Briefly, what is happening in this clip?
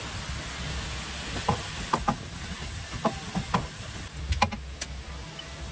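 Minced meat and leeks cooking in a frying pan: a steady hiss and low hum, with scattered knocks and scrapes of a wooden spatula against the pan.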